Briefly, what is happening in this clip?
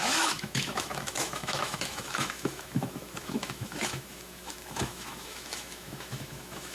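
Trading-card box packaging and cards being handled: rubbing and rustling with scattered light clicks and taps, in a few louder bursts.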